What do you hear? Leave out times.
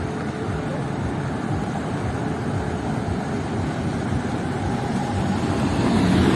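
Steady rushing noise of a small stream running down a stone channel.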